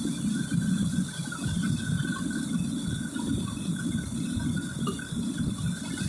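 Water running steadily from the wok range's tap and splashing into the basin below, over a low steady rumble.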